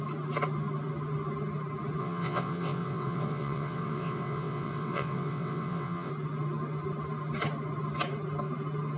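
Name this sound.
knife chopping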